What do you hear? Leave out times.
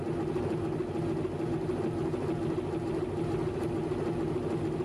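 TEM18DM diesel shunting locomotive standing still with its diesel engine idling, a steady unchanging hum throughout.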